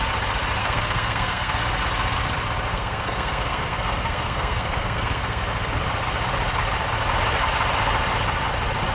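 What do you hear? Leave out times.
An engine running steadily at idle.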